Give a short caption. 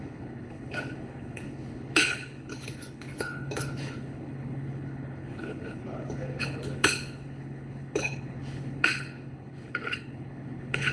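Metal knife and fork clinking and scraping against a plate while cutting up boiled chicken breast.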